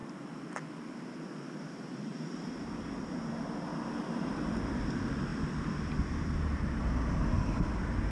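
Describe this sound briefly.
Wind buffeting a moving action camera's microphone, rising and falling in deep rumbling gusts, with a steady hiss of travel along a paved path.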